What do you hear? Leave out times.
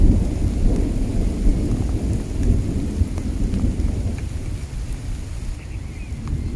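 Thunder rumbling from a passing thunderstorm.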